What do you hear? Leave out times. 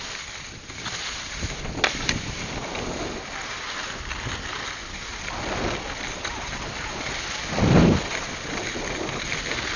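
Skis hissing and scraping over packed snow, with wind rushing over the camera's microphone during a ski descent.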